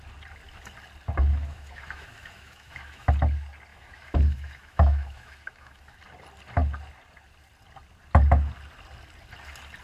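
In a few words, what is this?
waves on hull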